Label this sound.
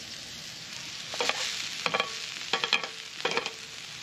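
sizzling meat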